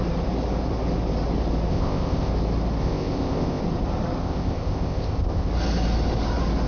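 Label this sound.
subway train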